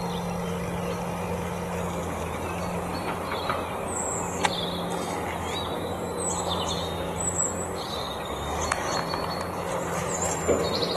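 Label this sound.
songbird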